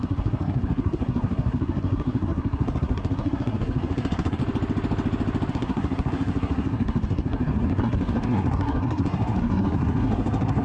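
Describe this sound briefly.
Small engine running steadily at a constant speed.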